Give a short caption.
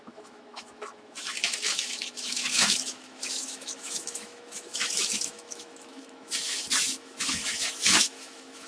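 Clear plastic bag and bubble wrap crinkling and rustling in irregular bursts as a bagged football helmet is handled.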